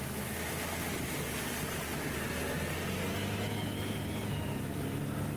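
Off-road 4x4's engine running steadily under load as it wades through deep water, with a hiss of water churning around it; the revs lift a little about three and a half seconds in.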